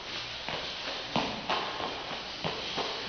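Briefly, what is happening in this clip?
Irregular thuds and footfalls of several people exercising on rubber gym flooring, their feet and hands striking the mats.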